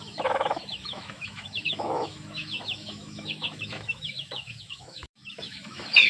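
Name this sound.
chicks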